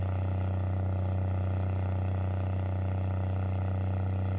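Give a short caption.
Straight-piped 600 hp Mack truck's diesel engine running hard at a steady pitch while pulling a lowbed loaded with a Cat 980 wheel loader.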